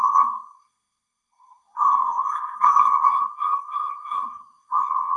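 Zebra dove (perkutut) cooing in soft, pitched notes. A short phrase at the start is followed by a brief pause, then a longer phrase of repeated coos about one and a half seconds in, and another phrase begins near the end.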